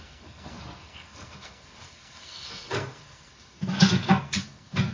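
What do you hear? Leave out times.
Knocks and clunks of someone working at a top-loading washing machine with its lid raised.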